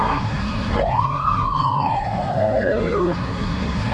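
Fire engine passing: a brief horn blast, then its siren rises quickly about half a second in and falls away slowly over about two seconds, over the steady rumble of the truck's engine.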